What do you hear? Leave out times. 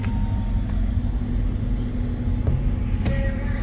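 Diesel truck engine idling, a steady low rumble, with a few sharp clicks or knocks over it.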